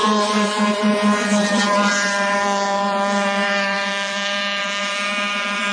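Motor of a 45-inch RC Scarab model speedboat running at full speed, a steady buzzing drone over the hiss of spray, growing a little fainter about halfway through as the boat runs away.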